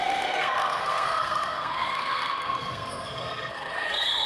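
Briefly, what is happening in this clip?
Handball bouncing on a wooden indoor court during play, with voices of players and spectators throughout, echoing in the hall.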